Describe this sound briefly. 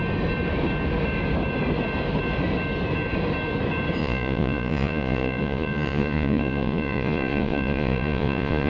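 Freight train of covered hopper cars rolling past at close range: a steady loud rumble and clatter of wheels on the rails, with steady ringing tones over it from the grade-crossing bell.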